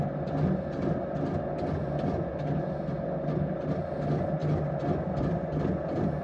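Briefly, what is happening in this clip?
Potter's wheel motor running at a steady speed, a constant hum with a steady whine, while wet clay turns on the wheel head under the potter's hands. Faint soft rubbing of the hands on the clay.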